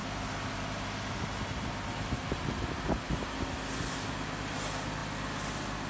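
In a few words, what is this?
truck engine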